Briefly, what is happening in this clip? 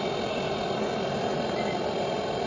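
Gas brazing torch flame burning with a steady rush as it heats a copper pipe joint on an air-conditioner compressor.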